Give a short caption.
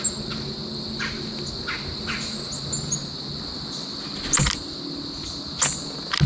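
A few sharp knocks and clicks of blue jays landing on a feeder tray and grabbing peanuts in the shell.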